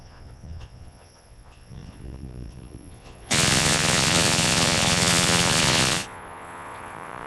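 A walk-behind brush mower's small engine running loud as it cuts through tall dry grass. It starts abruptly about three and a half seconds in, lasts about three seconds and stops abruptly. Before it there is only a faint low rumble with a thin high tone, and after it a softer steady hiss.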